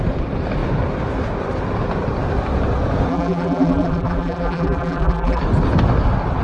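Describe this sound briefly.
Steady rumble and wind rush on the microphone from a bicycle riding along an asphalt cycle path, the tyres rolling on the pavement.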